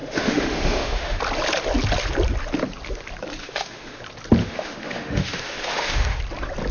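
Pool water splashing and sloshing as a sea kayak capsizes and is rolled back upright with a wooden Greenland paddle, with one sharp splash about four seconds in.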